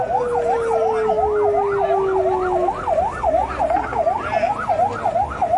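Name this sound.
siren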